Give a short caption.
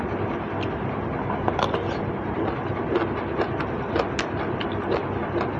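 Eating by hand: scattered small clicks and smacks of chewing and fingers working food, over a steady rushing background noise.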